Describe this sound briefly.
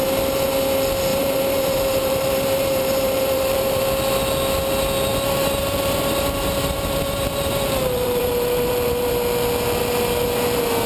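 Electric motor and propeller of an EPP foam FPV model plane, heard from its onboard camera: a steady high whine over a rush of wind noise.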